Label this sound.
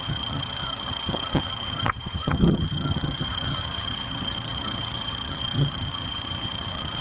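wind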